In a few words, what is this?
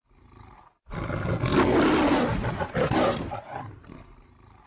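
animal roar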